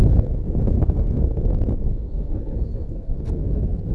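Strong wind buffeting the microphone at an exposed height: a loud, low rumble that rises and falls unevenly.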